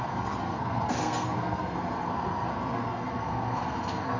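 Train-driving simulator's running sound: the steady rumble and low hum of an electric train cruising at about 85 km/h, played through the cab's speakers.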